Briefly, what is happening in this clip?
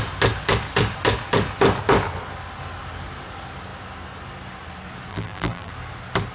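Hammer driving nails into a wooden pallet fence.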